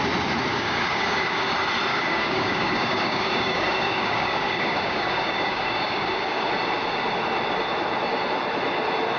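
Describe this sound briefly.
A Class 66 diesel freight locomotive, with its EMD two-stroke V12 engine, passes close by hauling a long rake of open box wagons. The wagons' wheels run on the rails with a steady high ringing tone over the rumble.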